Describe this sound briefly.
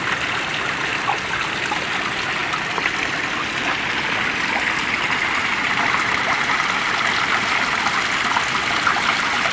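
Water of a thin seasonal waterfall trickling and splashing steadily as it slides down a steep rock face.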